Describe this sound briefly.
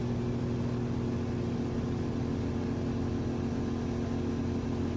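Kitfox light aircraft's engine and propeller droning steadily in flight, heard from inside the cabin.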